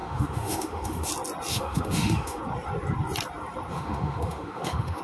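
Potato being peeled on a boti, the fixed curved blade: a series of short, irregular scraping strokes as the blade shaves off the skin, with soft knocks against the wooden base.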